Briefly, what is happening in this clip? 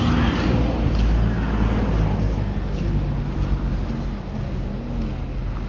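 Motor vehicle engine idling with a steady low hum, amid street traffic noise.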